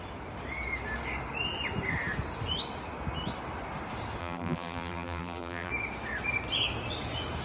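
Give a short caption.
Birds chirping in short rising and falling calls over a fast, high, cricket-like pulsing trill, with a low steady hum underneath.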